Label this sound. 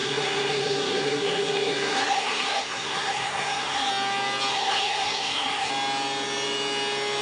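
thickness planer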